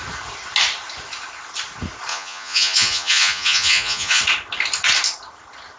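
Crayons being handled and picked through: a single knock about half a second in, then a quick run of clicks and rattles lasting about two seconds.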